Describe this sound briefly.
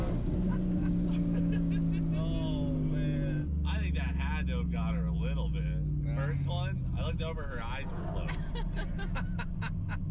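Whipple-supercharged Ford F-150 engine pulling hard at full throttle, heard from inside the cab: the pitch climbs steeply.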